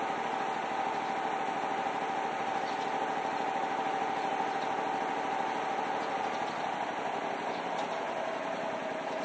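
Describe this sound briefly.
Electric railcar's onboard air compressor running steadily with a machine hum.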